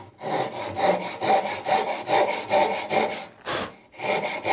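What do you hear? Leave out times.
Ryoba Japanese pull saw with crosscut teeth sawing through a wooden board in quick, even strokes.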